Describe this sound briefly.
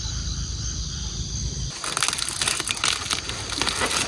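Steady high insect buzzing over a low hum.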